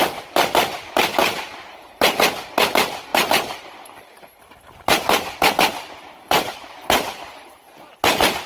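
Pistol shots fired mostly in fast pairs, about two dozen in all. They come in several strings, with pauses of about a second between strings.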